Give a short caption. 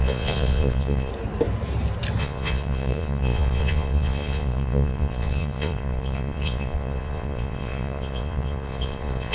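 Fingers mixing and scooping curry-soaked rice on a stainless steel plate.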